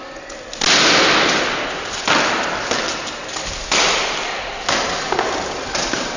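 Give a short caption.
Weapons striking in a fencing-style bout: about seven sharp, loud hits at irregular intervals, each with a long echoing decay.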